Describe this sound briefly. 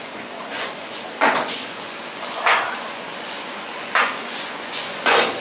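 Metal bar tools clinking and knocking: a stainless cocktail shaker tin and other bar gear handled and set down on a steel bar counter. About six separate short knocks.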